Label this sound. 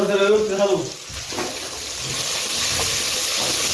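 frying food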